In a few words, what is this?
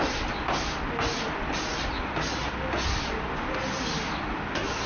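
squeegee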